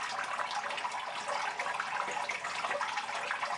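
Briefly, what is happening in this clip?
Steady running, splashing water in a turtle tank.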